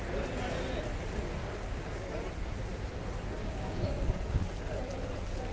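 Heavy monsoon rain falling steadily and pouring off a roof edge.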